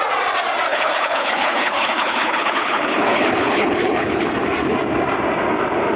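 Fighter jet flying overhead: steady jet-engine noise with a slow sweeping, phasing whoosh as it passes.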